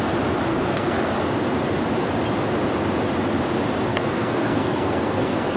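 Steady cabin noise of a jet airliner in cruise, a deep, even rush of engine and air noise, with a few faint clicks.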